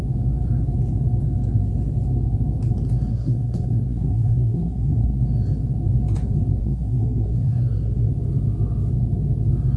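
Steady low rumble and hum of a ship's cabin background, with faint soft rustling and a few light clicks as a terry towel is twisted and folded.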